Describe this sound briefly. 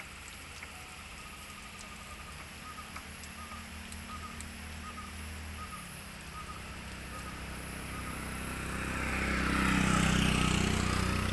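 Water dripping and trickling from a wet rock overhang, many drops splashing onto wet rock and moss in a steady patter, with a few sharper single drips.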